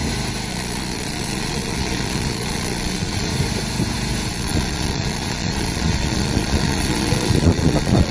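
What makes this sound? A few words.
core drill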